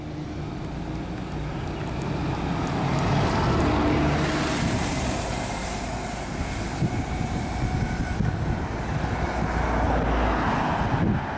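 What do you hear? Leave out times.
Diesel engine of an Alexander ALX400 double-deck bus pulling away and accelerating, its engine note rising in pitch.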